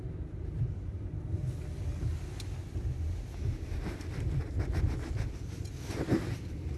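Car pulling away and driving over a railroad crossing on wet pavement, heard from inside the cabin: a steady low engine and road rumble, with tyre hiss swelling about three and a half seconds in and again near the end.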